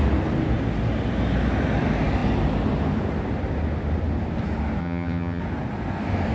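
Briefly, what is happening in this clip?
City street traffic.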